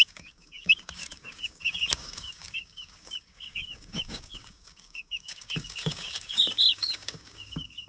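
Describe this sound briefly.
Baby chicks peeping continuously, a dense chorus of quick, high chirps with only brief lulls, with scattered sharp taps and knocks among them.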